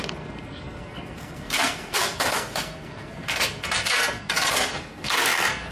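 Packing tape being pulled off its roll in a run of loud rasping strips, starting about one and a half seconds in, as it is wound around a person to bind her.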